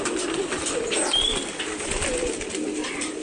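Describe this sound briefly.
Mookee pigeons cooing, a low rolling burble that goes on throughout.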